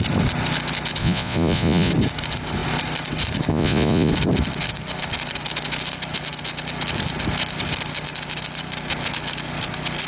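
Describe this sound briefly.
Stick welding arc from a 1/8-inch 7018 rod at about 130–135 amps, a steady dense crackle as the bead is run on steel plate. A steady engine hum runs underneath.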